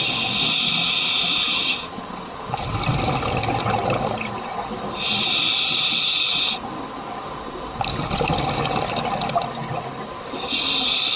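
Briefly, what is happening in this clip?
Scuba diver breathing through a regulator underwater.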